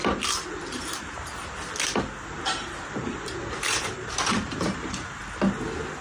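Crisp fried papad crunching as it is broken and eaten, with sharp cracks every second or so.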